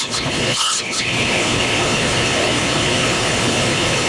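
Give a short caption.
Table saw running steadily while its blade cuts a board held upright in a sled, making repeated short passes for the angled cheeks of dovetail tails.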